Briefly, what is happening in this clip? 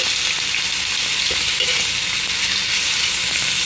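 Beef cubes and minced garlic sizzling in a hot wok while being stir-fried, with a slotted metal spatula scraping and clinking against the wok at irregular moments.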